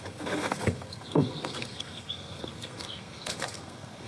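Water splashing and dripping from a landing net lifted out of the water as a released bass swims off. There is a single loud knock about one and a half seconds in, then a few lighter clicks of gear in a kayak.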